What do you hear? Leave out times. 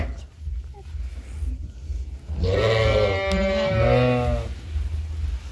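Arashan lambs bleating.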